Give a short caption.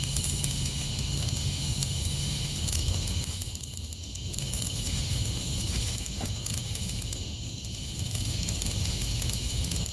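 Football jersey burning in a fire.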